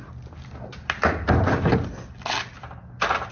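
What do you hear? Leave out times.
Irregular knocks, scrapes and cracking from a partly smashed flat-screen TV and its broken pieces being handled and struck.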